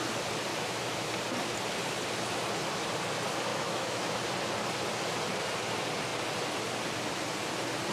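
Steady rushing hiss of water pouring from filter return outlets into aquarium tanks.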